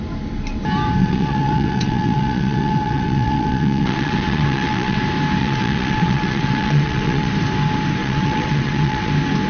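Cabin noise of a Boeing 787 taxiing: a steady low rumble with a steady engine whine over it, growing a little louder about a second in. The sound drops out for an instant near the end.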